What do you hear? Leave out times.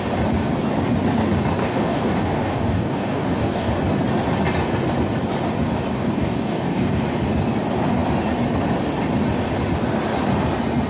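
Express passenger train behind a WAP-7 electric locomotive passing close at full speed.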